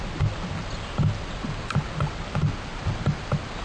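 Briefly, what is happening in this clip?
Wood pigeons pecking at dried mealworms in a shallow dish: irregular light taps and clicks over soft low thumps.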